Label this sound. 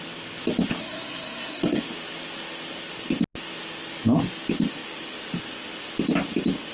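keyboard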